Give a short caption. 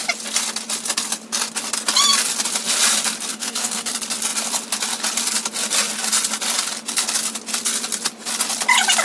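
Plastic snack-chip bags crinkling and rustling as they are picked up and spread out across a bed, with a few short high squeaks now and then.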